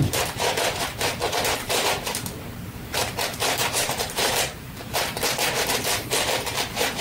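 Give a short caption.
Speed cube being turned fast by hand.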